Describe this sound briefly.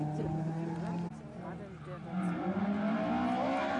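Classic rally car engines revving hard, the pitch climbing and dropping repeatedly as the cars accelerate, lift and change gear through the bends of the stage.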